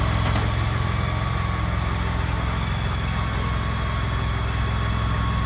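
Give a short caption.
Small engine of a tracked shed mover running steadily while it moves a shed, a constant low hum with a thin, higher whine above it.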